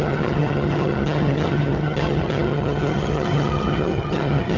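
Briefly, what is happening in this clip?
A Keio Line electric train passes over a level crossing.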